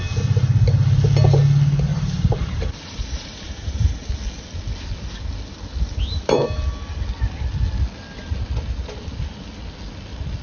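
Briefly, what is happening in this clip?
Metal spatula stirring and scraping food in a steel wok over a fire, with scattered clinks against the pan and light frying.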